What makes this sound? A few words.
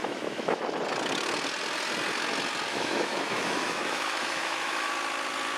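wheel loader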